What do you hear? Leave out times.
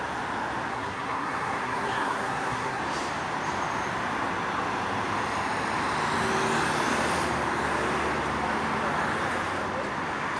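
Steady road traffic noise from cars passing on a multi-lane road.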